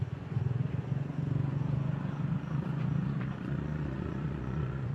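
A small engine running steadily, a low rumble with a fast even pulse.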